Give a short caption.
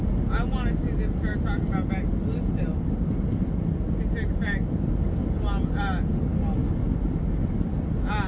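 Steady road and engine noise heard inside a car's cabin while driving at highway speed, with a voice talking on and off over it.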